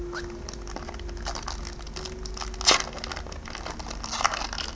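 Foil Pokémon booster-pack wrapper crinkling as it is handled, with a sharp snap about three seconds in and a smaller one near the end.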